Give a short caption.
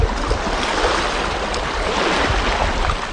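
Water sloshing and splashing at the water's edge, with gusts of wind rumbling on the microphone.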